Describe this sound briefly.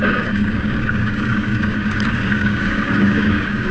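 Windrider Rave hydrofoil trimaran under sail: water rushing past the hulls and wind on the microphone, with a steady low hum throughout.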